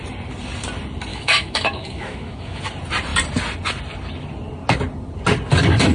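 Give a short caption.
Scattered knocks and clicks of tools and doorbell parts being handled.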